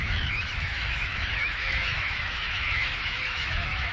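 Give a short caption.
A large flock of waterbirds calling without pause, many overlapping calls in a dense chatter.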